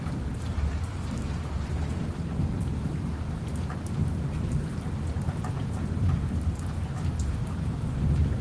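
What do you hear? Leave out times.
Steady rain falling on a wet concrete floor.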